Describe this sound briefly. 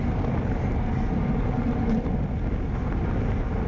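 Steady wind rush and road noise on a racing cyclist's camera microphone while riding at speed, loud and unbroken, with a low steady hum running through it.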